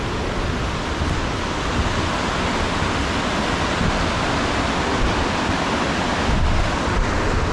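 Steady rush of running water from a mountain stream and its small cascades, a smooth, even hiss that cuts off abruptly near the end.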